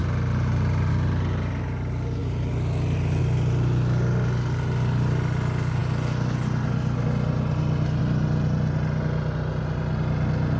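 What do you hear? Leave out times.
Wacker Neuson DPU reversible plate compactor running steadily: its diesel engine and vibrating plate working as it compacts the soil of a trench floor.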